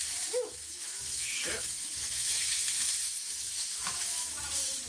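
Ahi tuna steak searing in a pan of hot oil: a loud, steady sizzle with spattering grease, from too much oil in the pan.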